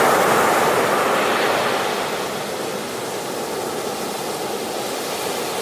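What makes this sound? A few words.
sea waves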